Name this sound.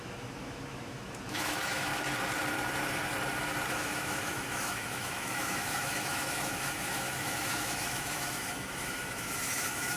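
blender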